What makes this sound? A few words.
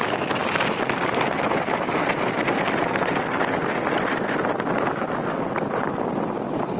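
vehicle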